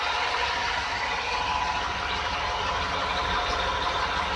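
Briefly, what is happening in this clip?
Truck engine idling steadily, heard up close under the vehicle at its new fully welded muffler and tailpipe, with a quiet, even exhaust note.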